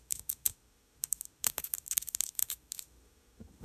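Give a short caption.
Long press-on nails clicking and tapping against each other in quick, irregular flurries of small sharp clicks.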